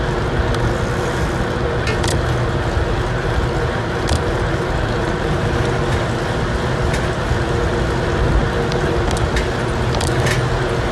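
Steady rolling road noise from a vehicle moving along a paved street, with a low rumble and a faint steady hum. A few sharp clicks or rattles sound now and then.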